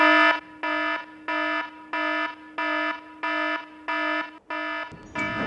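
iPhone alarm ringing: a pitched beep with bright overtones, repeated about three times every two seconds, the first two beeps louder than the rest. Near the end a broader, noisier sound comes in over it.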